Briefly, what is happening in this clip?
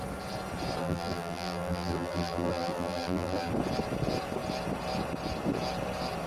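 Electric tongue jack on a travel trailer running as it retracts.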